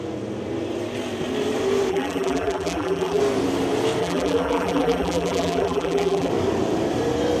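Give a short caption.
A pack of dirt modified race cars running at speed around a clay oval, several V8 engines overlapping with their pitch wavering up and down through the turns.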